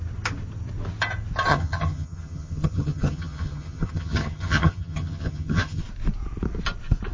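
Hydraulic floor jack being worked under a pickup's cab, giving irregular metallic clicks and knocks as the cab is raised off a worn front cab-mount bushing. A low hum under the clicks stops about two seconds in.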